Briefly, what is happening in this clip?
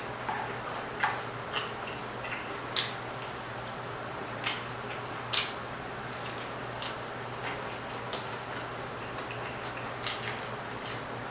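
Close-miked eating of crispy fried croaker: irregular sharp crunches and mouth clicks as the fried fish is bitten and chewed off the bone, over a steady low hum.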